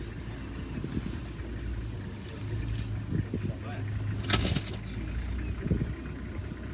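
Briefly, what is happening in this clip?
Vehicle engine idling with a steady low hum.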